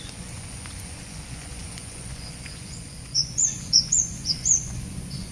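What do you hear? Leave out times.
Outdoor ambience with birds chirping in short high bursts.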